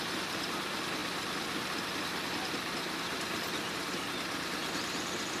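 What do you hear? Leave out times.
Miniature grain mill running steadily as grain is fed through it, a dense mechanical running noise.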